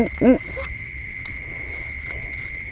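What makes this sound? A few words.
frog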